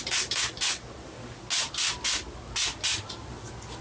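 A series of short, brisk rubbing or scraping strokes, about nine of them in two quick runs, the second starting a little under two seconds in.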